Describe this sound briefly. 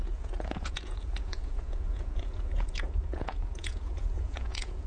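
Close-up mouth sounds of eating a stuffed bun: bites, crunchy crackles and wet chewing.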